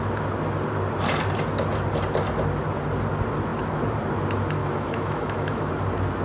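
Small hard-plastic miniature toys handled in the fingers and set down: light clicks and taps, bunched about a second in and again around five seconds in, over a steady low hum.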